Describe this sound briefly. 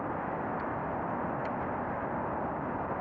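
Two-stroke kart engines idling while the karts wait stationary in a queue, a steady, even drone with no revving.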